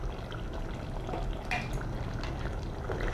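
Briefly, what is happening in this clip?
Pot of chicken curry simmering on the stove with a steady faint crackle and sizzle.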